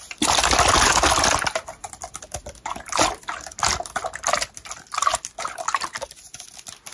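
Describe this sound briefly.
Fast, irregular ASMR tapping and scratching with fingernails on a clear drinking glass.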